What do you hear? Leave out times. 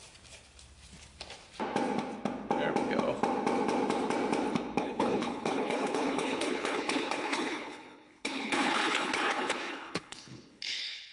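Rubber mallet striking the cast-aluminium clutch cover of a 1977 Honda Z50 engine in a quick run of blows, to knock the stuck cover loose.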